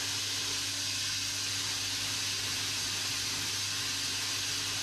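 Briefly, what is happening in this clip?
Koi pond drum filter running a manually held clean cycle: a steady hiss of its spray bar jetting water through the drum screen, with a low steady hum beneath and waste water running down the chute.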